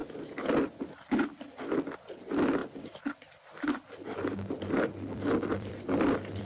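Chewing a mouthful of wet chalk: irregular wet crunches, several a second. A low steady hum comes in a little past halfway.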